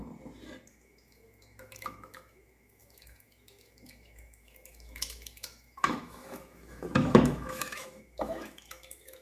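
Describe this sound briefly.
A spatula and ladle knocking and scraping against a metal pressure cooker pot.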